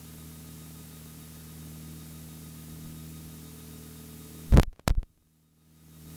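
Steady drone of a Piper Archer's four-cylinder engine in climb, heard through the cockpit intercom feed. About four seconds in, a short burst of loud clicks cuts in, the sound drops out for a moment, then the drone returns.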